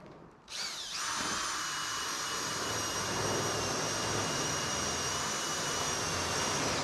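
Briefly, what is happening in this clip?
Cordless drill driving self-tapping screws into sheet steel.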